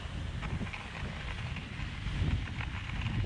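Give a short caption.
Wind buffeting an action camera's microphone in uneven gusts, with a steady higher hiss that fits skis gliding on a packed snowmobile track.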